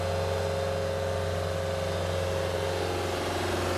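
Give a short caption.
Caterpillar 252B skid steer's Cat 3044C four-cylinder diesel running steadily.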